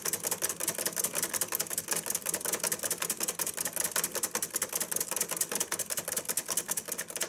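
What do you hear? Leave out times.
A Richardson's ground squirrel running fast in a plastic exercise wheel.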